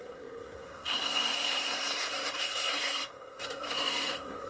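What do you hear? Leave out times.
Wooden bowl blank spinning on an electric lathe while a hand-held steel scraper cuts its face: a loud rasping hiss that stops and starts many times as the tool is lifted and pressed back, over a steady hum.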